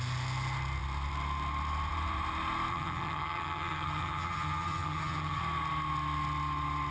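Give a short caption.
Aprilia RSV Mille 1000's V-twin with Arrow silencers running under way, heard from on board. The engine note rises and falls gently with the riding.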